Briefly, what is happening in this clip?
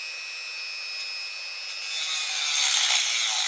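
INGCO mini die grinder (rotary tool) with a small cutting disc running at its lowest speed with a steady high whine.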